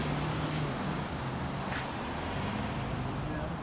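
Indistinct men's voices talking in the background over a steady low rumble, with a single short knock about two seconds in.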